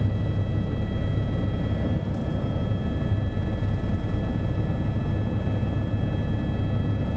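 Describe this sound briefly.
Helicopter in flight heard from inside the cabin: a steady, loud rumble of rotor and engine with a thin, high turbine whine of several steady tones over it.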